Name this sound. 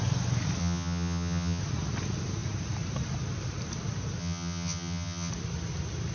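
background noise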